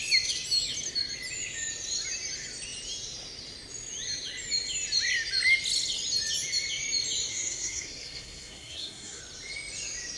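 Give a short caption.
Many birds chirping and calling at once, a dense chorus of short high calls that never lets up, over a faint steady background hiss.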